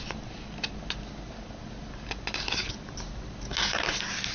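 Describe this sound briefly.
Pages of a glossy CD booklet turned by hand.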